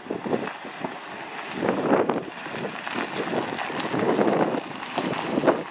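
2004 Chevrolet Silverado 3500 service truck driving up close, its engine and tyres growing louder from about one and a half seconds in, under gusty wind buffeting the microphone.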